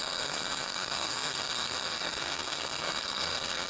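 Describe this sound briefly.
MIG welding arc from a DECAPOWER XTRAMIG 200SYN semi-automatic welder, running at its maximum settings (170 A, 19.7 V) on 0.8 mm wire, as it lays a fillet weld on a T-joint in 4 mm steel. The arc sizzles steadily and evenly, a sign that it is burning stably even at full output.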